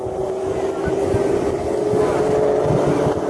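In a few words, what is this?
airplane engine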